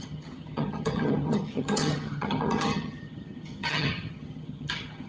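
Cover plate of a thermal analyzer's front operation window being worked loose and pulled off by hand: a run of knocks and clatters, the loudest about two seconds and about four seconds in.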